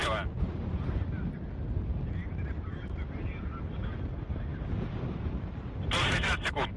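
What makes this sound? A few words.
radio voice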